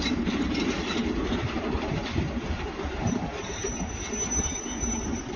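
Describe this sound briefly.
Class 33 diesel locomotive's Sulzer eight-cylinder engine running as it hauls freight wagons slowly round a curve, a steady low rumble.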